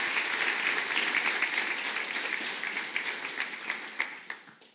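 Audience applauding, a dense clapping of many hands that dies away near the end.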